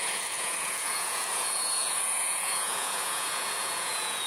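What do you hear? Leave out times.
Vacuum cleaner with a crevice tool running steadily, sucking up loose dirt from carpet.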